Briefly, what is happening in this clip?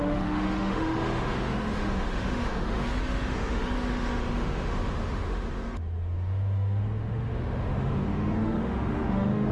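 1955 Chevrolet Bel Air hot rod's engine heard from inside the cabin, pulling hard through the gears: the revs climb and drop back at each shift, several times.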